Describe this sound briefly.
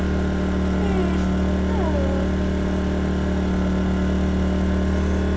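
Generator engine running at a steady, constant hum.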